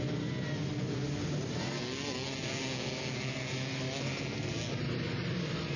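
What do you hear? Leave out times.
A pack of racing ATVs running together, many engines revving and accelerating at once, with pitches rising and falling as the quads pull away.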